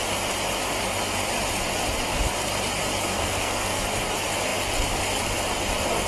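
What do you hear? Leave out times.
Steady low hiss of room tone.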